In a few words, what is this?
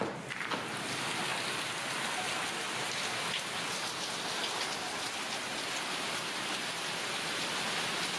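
rain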